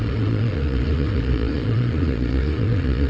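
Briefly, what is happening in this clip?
Samsung top-load washing machine running a quick wash cycle: a loud, steady motor hum with a few constant tones, the title calls it loud.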